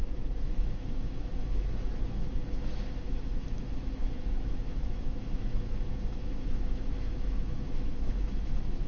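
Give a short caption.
Steady low background rumble with a steady hum above it, unchanging throughout.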